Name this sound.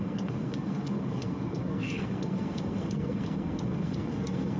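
turn signal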